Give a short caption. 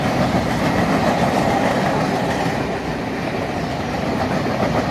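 A CSX train of empty military flatcars rolling past, with a continuous rumble of steel wheels on rail and repeated clicks as the wheels cross rail joints.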